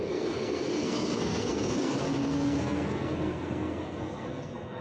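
A loaded diesel semi-trailer truck driving past close by. Its engine and tyres grow louder to a peak about halfway through, then start to fade.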